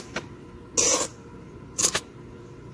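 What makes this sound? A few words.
spatula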